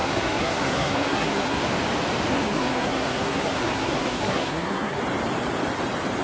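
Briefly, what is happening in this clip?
Steady rushing of sea surf breaking on a rocky shore together with water falling down a sea cliff, shifting slightly in level a few times.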